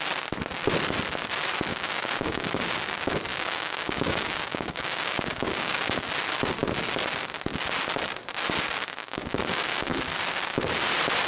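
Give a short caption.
Fireworks going off.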